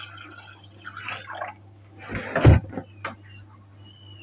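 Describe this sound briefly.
Water poured from a plastic jug trickles and drips into a shallow plastic tray.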